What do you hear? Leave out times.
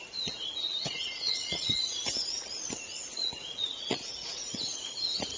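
Birds twittering in a mountain forest.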